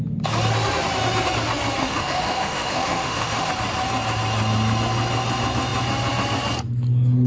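Cordless drill with a large twist bit running slowly and steadily for about six seconds, starting about half a second in and stopping near the end, with a steady high whine. The bit is lightly reaming a drilled rivet hole in an aircraft door frame to recess it.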